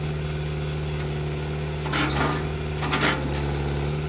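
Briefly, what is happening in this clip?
Mitsubishi 2650 compact tractor's diesel engine running steadily while its front loader is worked, the pitch dipping slightly now and then under the hydraulic load. About a dozen short, sharp noises from the loader's hydraulics and linkage come as the bucket is raised and lowered.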